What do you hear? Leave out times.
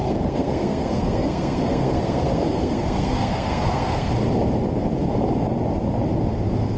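Heavy wind noise buffeting the microphone of a camera travelling at road speed on a motorcycle, with the engine's steady hum beneath it; the engine's pitch rises several times as it accelerates through the gears.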